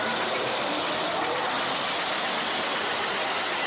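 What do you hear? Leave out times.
Suspended coaster car rolling along its track through an indoor dark-ride section: a steady mechanical running noise with a lot of hiss.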